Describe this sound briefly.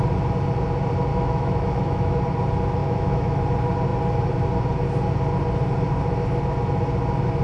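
MAN NL 223 city bus's six-cylinder diesel engine and drivetrain running at a steady, unchanging pitch, with a thin steady whine above the engine note.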